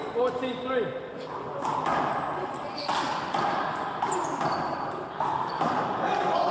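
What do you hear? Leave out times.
A handball rally: the small rubber ball strikes the court walls and floor again and again in sharp slaps that echo in the enclosed court, mixed with players' voices.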